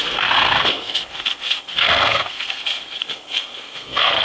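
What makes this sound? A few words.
horse hooves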